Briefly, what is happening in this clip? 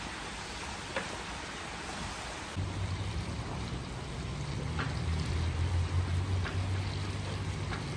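Large chunks of beef frying in deep hot oil in a big plov kazan: a steady sizzling hiss, with a few sharp clicks.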